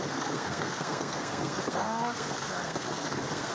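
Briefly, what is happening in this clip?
Heavy rain mixed with hail pelting down, a dense steady hiss of drops and hailstones hitting the ground.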